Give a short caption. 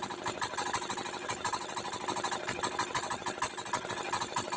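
A 192F single-cylinder, air-cooled four-stroke diesel engine running steadily, a fast, even train of firing knocks out of a short exhaust elbow with no muffler fitted.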